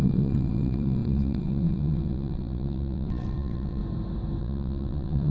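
Alstom RegioCitadis tram running along the track with a steady low rumble. A thin whine comes in about halfway and slides slightly lower in pitch near the end, and there is a single knock shortly before the end.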